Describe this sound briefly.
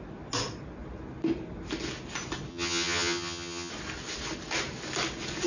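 Rustling and crinkling of white packing paper as a small ceramic vase is unwrapped by hand, with a few sharp clicks and taps from the handling.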